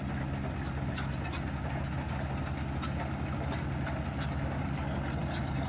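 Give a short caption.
Kubota DC-35 combine harvester's diesel engine running steadily at high throttle while harvesting rice.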